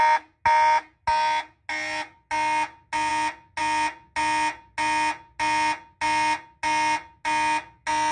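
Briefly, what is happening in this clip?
Fire alarm horn on a Simplex 2001 panel's signal circuit, sounding in alarm after a pull station is pulled.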